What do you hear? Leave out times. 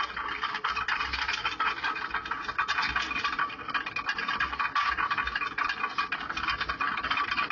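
Water-powered stone flour mill running: a dense, fast, continuous rattling clatter as the wooden feed piece under the grain hopper chatters against the turning millstone, shaking grain down into the stone.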